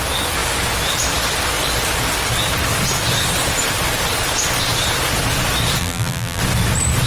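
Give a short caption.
Steady rain falling.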